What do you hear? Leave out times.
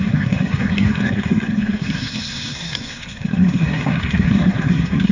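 Scuba diver breathing through a regulator underwater: a short hiss on each inhale.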